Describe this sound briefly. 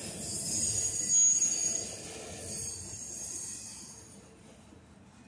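A double-stack intermodal freight train rolling past, its steel wheels squealing high-pitched over a low rumble of the cars.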